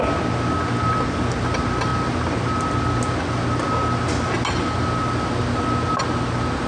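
Sharp metal clicks as a U-joint's bearing caps are pressed out of the driveshaft yoke on an arbor press: the loudest comes just after the start, two more follow later, and a few fainter ones fall between. A faint high beep repeats steadily in the background over a low hum.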